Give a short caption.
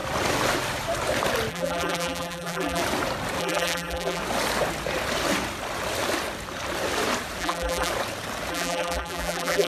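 People wading through shin-deep floodwater in rubber boots, each stride a splash and slosh of water, in a steady walking rhythm.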